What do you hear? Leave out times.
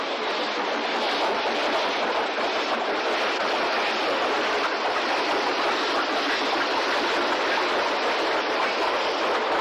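Narrow-gauge steam train running.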